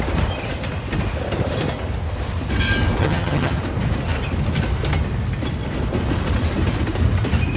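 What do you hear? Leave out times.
Double-stack intermodal freight cars rolling past with a steady low rumble of wheels on rail.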